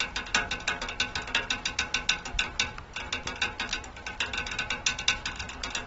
Piatkowo district, Marysienki alotments - rain drum roll
rain drops going down and hitting the bottom of the drainpipe after heavy storm. owner of the place rummaging in the garage.
województwo wielkopolskie, Polska, European Union, May 2013